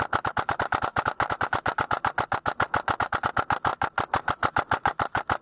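Airsoft electric gun firing one long full-auto burst: an even, rapid string of shots lasting about six seconds, which stops just before the end.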